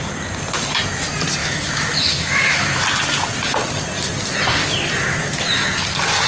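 Sharp clicks and light knocks of hard-plastic drone packaging and battery packs being handled, with a few cawing bird calls in the background.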